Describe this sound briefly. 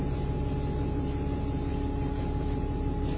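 Interior of a Stagecoach bus with its engine running: a steady drone with a constant whine.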